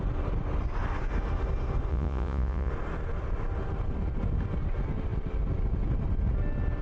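Boda boda motorcycle taxi riding at speed: heavy wind rumble buffets the microphone, with the motorcycle's engine running steadily underneath.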